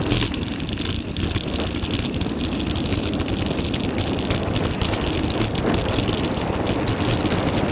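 Mountain bike rolling down a trail: steady wind rush over the camera microphone and tyre noise, with constant small rattles and knocks from the bike over the rough ground.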